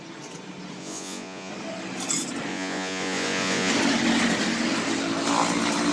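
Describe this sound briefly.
Scattered sharp metal clinks.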